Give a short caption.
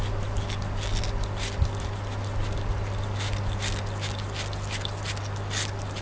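Cat chewing and biting into a slice of watermelon: many small irregular wet crunches and clicks, with a steady low hum underneath.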